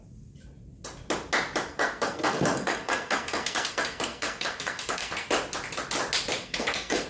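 A small group of people clapping, starting about a second in and keeping on steadily.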